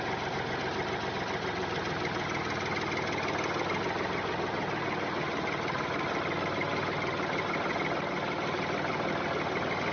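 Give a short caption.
Toy vehicle motors running.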